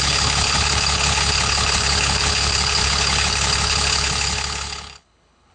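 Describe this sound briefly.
An engine starting, with a quick run of clicks as it catches.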